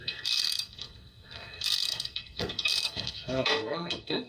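Hand socket ratchet on a swivel extension clicking in short strokes, about one a second, as the adapter-plate bolts on an engine block are tightened.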